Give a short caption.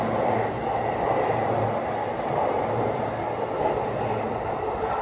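JR East E233 series electric commuter train running past close by.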